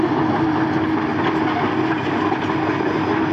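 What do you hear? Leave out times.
Komatsu PC200 hydraulic excavator's diesel engine running steadily with a steady hum, along with scattered clanks.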